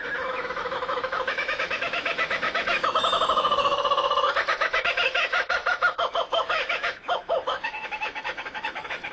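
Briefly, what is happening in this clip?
Birds chirping: many short, quick calls overlap.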